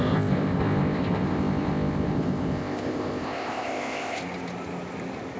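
Vehicle engine running at low revs in street traffic: a steady low hum that weakens after about three seconds, over continuous traffic noise.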